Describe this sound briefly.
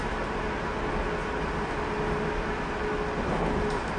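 JR Central 373 series electric train (motor car KuMoHa 373-13) running, heard from inside the car: a steady rumble of wheels on rail.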